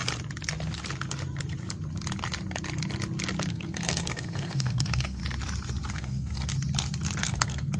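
Thin plastic packaging bag crinkling and rustling in the hands as a new brush-cutter throttle handle is unwrapped, with many small irregular crackles.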